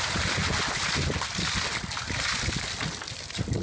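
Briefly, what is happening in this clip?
Ice water splashing and sloshing in a plastic barrel as a person sits down in it and more water comes over her.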